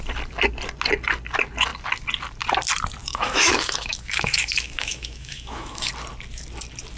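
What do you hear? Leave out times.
A person biting and chewing seafood.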